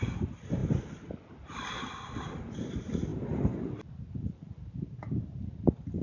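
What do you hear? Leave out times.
Outdoor roadside noise.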